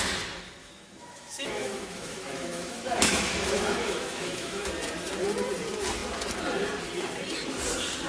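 A judoka thrown onto the tatami mat, landing with a thud just as the sound begins, and a second thud about three seconds in, with voices talking in the hall around them.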